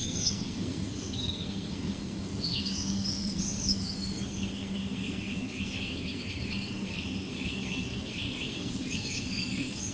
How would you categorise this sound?
Soundscapes > Nature